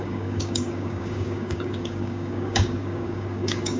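A few faint, sharp clicks, the loudest nearly three seconds in, over a low steady hum.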